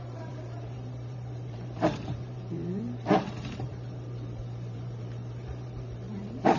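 Brother industrial sewing machine's motor humming steadily, with three sharp clunks from the machine as the sewing stops and starts.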